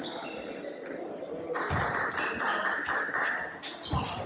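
Table tennis ball clicking off the bats and the table in a rally, a run of short sharp knocks that comes thicker in the second half.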